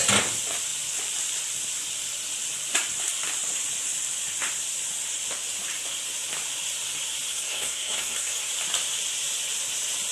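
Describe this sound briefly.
Chopped meat with chillies sizzling in a nonstick wok as it is stir-fried, with scattered scrapes and taps of a metal spatula against the pan.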